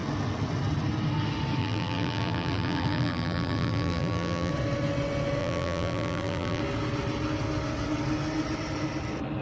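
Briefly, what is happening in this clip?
Ambient drone soundscape.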